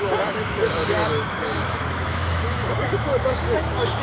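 Indistinct chatter of a small group, several voices talking at once with no one speaker clear, over a steady low hum.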